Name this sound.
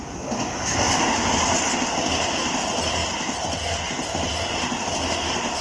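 train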